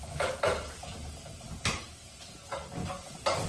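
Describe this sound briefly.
A metal spoon stirring in a metal cooking pot on a gas stove, knocking sharply against the pot a dozen or so times at uneven intervals, over a steady sizzling hiss from the cooking.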